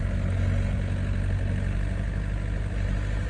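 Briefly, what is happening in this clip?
Doosan mini excavator's diesel engine running steadily under working load as the machine digs and swings.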